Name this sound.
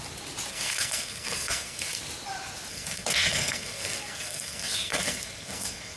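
knocking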